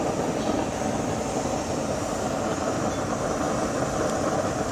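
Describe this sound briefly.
Steaks sizzling in bubbling fat on a ridged cast-iron grill pan over a gas flame: a loud, steady hiss.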